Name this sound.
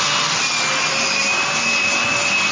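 belt sander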